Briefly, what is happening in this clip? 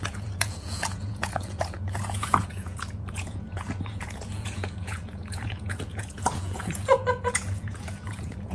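English bulldog chewing and crunching apple pieces with wet, sloppy mouth sounds, an irregular run of sharp crunches and smacks.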